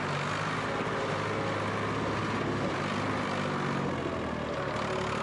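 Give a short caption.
Tractor engine running steadily close by, its speed wavering slightly now and then.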